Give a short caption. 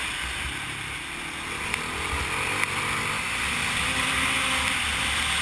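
Onboard sound of a sport quad riding fast on a dirt track: the engine runs and rises and falls in pitch with the throttle, under heavy wind rush on the microphone. Scattered sharp clicks and knocks come from bumps in the track.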